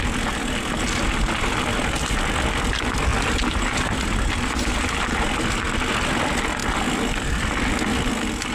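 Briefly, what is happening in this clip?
Electric mountain bike riding down a dusty dirt singletrack: a steady rush of tyre and air noise, with frequent small clicks, knocks and rattles as the bike goes over bumps.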